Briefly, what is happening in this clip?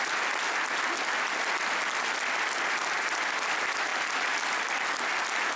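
Sustained applause from a large audience, dense and steady without a break.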